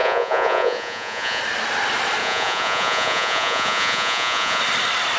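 Brightline Siemens Charger SC-44 passenger train's horn sounding two blasts: a long one ending just under half a second in, and a short one right after it. This is followed by the steady rush and rail noise of the trainset passing close by.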